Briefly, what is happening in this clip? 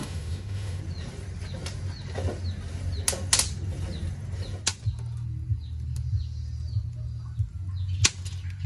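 Pumpkin seeds toasting on a clay comal over a wood fire, popping and crackling at irregular intervals, with a few louder sharp pops.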